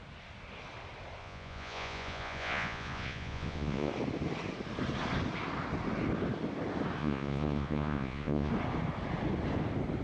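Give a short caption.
Boeing 737-700 CFM56 jet engines rumbling as the airliner comes in to land.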